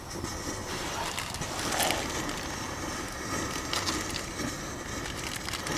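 Optimus Svea 123R brass gasoline stove being preheated: the priming flame burns with a soft, steady rushing noise, and there are a couple of light metallic clicks.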